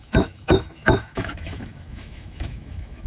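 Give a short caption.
Woodworking on logs: irregular knocks and clatter of logs being handled.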